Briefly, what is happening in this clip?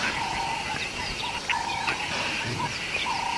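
Birds calling.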